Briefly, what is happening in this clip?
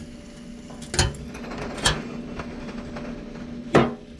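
Hands working the metal parts of a cold MSR Firefly liquid-fuel stove: a scattering of sharp metallic clicks and knocks.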